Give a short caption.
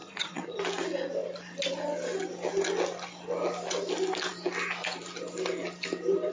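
Close-miked chewing with the mouth closed: wet mouth smacks and many sharp, irregular crunchy clicks as food is chewed. A faint steady low hum runs underneath.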